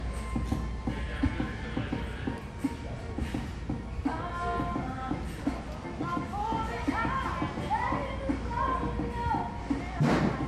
The Home Depot Emeryville 2.
The Home Depot Emeryville
Emeryville, CA, USA, November 2010